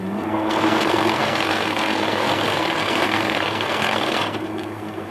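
Boat engine idling with a steady low hum. A rushing hiss rises over it from about half a second in and stops about four seconds in.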